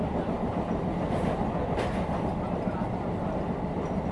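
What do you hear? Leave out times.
Running noise of an electric suburban local train (EMU) heard from inside the coach at about 75 km/h and gathering speed: a steady rumble of wheels on rail.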